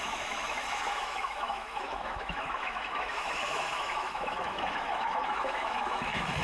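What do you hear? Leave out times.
Scuba regulator breathing underwater.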